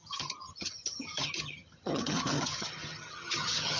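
Scattered clicks and taps as a power amplifier board with its rows of transistors is handled. About one and a half seconds in, a sudden knock is followed by a steady rushing noise with a low hum that grows louder.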